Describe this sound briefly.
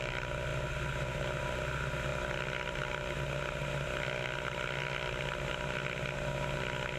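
Biplane's piston engine and propeller running steadily in flight, with wind rushing over the wing-mounted camera's microphone.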